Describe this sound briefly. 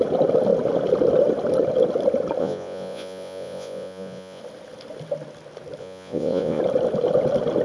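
Scuba diver's regulator exhaust.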